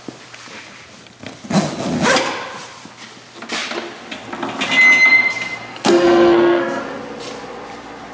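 Rear door of a Land Rover Defender 90 being handled with a few knocks and rattles, then shut with one sharp slam about five and a half seconds in, the metal door ringing briefly afterwards.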